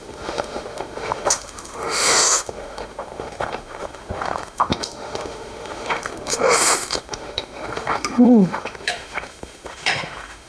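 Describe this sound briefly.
Close-miked eating sounds.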